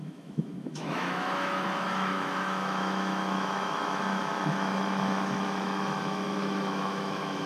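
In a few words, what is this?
electric pump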